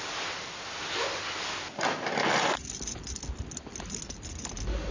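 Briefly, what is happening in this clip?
Handling noise.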